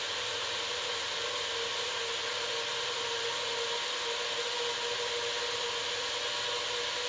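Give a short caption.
Motorised rotating systems of a fluorescent-lamp light installation running with a steady whirring hum and hiss. The tone creeps slightly higher as the rotation builds speed.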